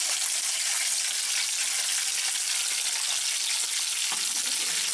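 Breaded fish pieces sizzling steadily in hot oil in a frying pan on a portable gas-canister stove.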